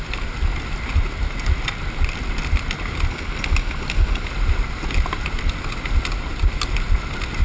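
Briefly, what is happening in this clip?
Dog sled running over packed snow: steady scraping hiss of the runners.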